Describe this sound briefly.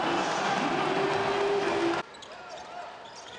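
Basketball arena sound: the ball bouncing on the court and crowd noise with shouts.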